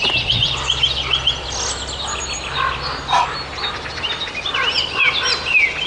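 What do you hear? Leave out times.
Songbirds singing and chirping.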